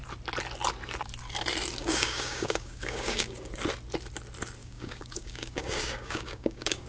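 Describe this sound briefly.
Close-miked crunching and chewing of BHC Potato King fried chicken, its thick crisp batter crackling densely as it is bitten and chewed, with louder bites now and then.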